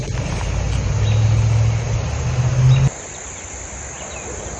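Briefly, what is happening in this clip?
Outdoor river-shore ambience. Low wind-like noise on the microphone.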